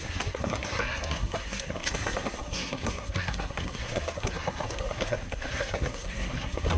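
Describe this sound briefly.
Rhythmic footfalls and small knocks on a dirt woodland trail as a pair of Siberian huskies in harness run ahead, over a steady low rumble of movement.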